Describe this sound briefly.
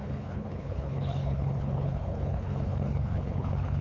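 Steady low rumble of a running vehicle engine or nearby road traffic, a hum that holds the same pitch throughout.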